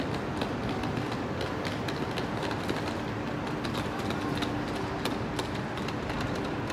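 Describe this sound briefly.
Sound of a passenger train: a steady rumble with a faint steady hum and many small irregular clicks and rattles.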